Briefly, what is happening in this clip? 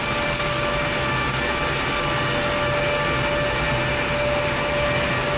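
Steady whirring hum with a thin, constant whine from the running cooling fan of a 100 W pulsed laser rust-cleaning machine.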